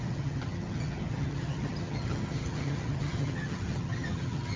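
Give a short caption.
Freight train rolling past close by: steady rolling rumble and clatter of railcar wheels on the rails, with occasional short high wheel squeaks.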